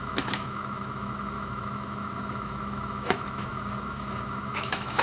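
Sharp plastic clicks as a CD-R is popped off the centre hub of a clear plastic slim jewel case and handled: a few near the start, one about midway, and a louder cluster near the end, over a steady background hum.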